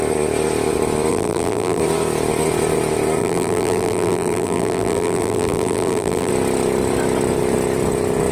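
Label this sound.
model airplane engine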